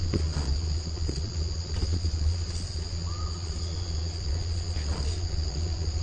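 Forest insects, crickets or cicadas, droning steadily at two high pitches over a constant low rumble. There are a few faint clicks and one short soft chirp about three seconds in.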